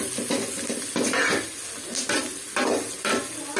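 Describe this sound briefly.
Sliced onions and carrots sizzling as they sauté in a metal kadai, while a perforated metal skimmer spoon scrapes and knocks against the pan in repeated irregular strokes.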